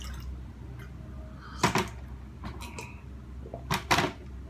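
Water pouring from a kettle into a ceramic mug trails off at the start. Then come short sharp sounds of drinking from the mug, in two pairs about two and four seconds in.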